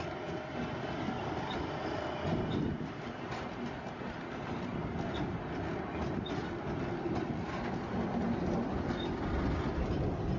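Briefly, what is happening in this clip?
Electric multiple-unit passenger train passing close by, with a steady rolling rumble of wheels on rail and scattered clacks as the wheels cross rail joints.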